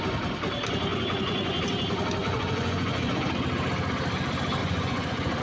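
Honda Aviator scooter's single-cylinder four-stroke engine idling with a rapid, even pulse just after starting, while its carburettor idle is being tuned; the running gets a little stronger about halfway through. A few light clicks in the first couple of seconds.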